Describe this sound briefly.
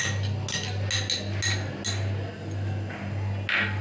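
A steel spoon tapping against a glass bowl to knock out thick spice paste.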